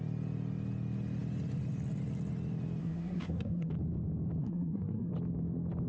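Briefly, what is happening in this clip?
Motorcycle engine running at a steady cruising speed.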